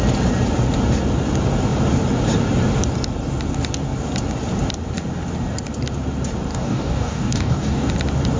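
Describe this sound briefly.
Car engine and road noise heard from inside the cabin while driving: a steady low rumble, with small clicks now and then.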